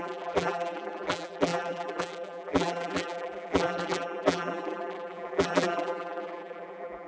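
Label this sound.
firework battery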